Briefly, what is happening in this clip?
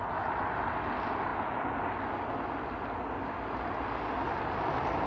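A car approaching on a road, its tyre and engine noise growing steadily louder.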